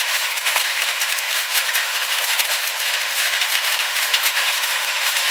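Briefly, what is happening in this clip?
Scallops being shucked by hand over a stainless-steel table: a knife scraping and prying at the shells, and shells clinking against the steel in a quick, irregular run of clicks and scrapes.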